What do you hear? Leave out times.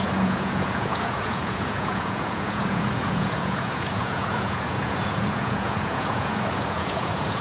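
Steady running, splashing water in a tiled koi pond.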